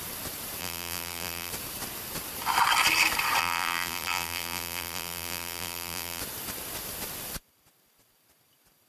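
Underwater camera's steady hiss, broken about two and a half seconds in by a burst of scraping and knocking as something brushes against the camera housing. The sound then cuts off suddenly into silence.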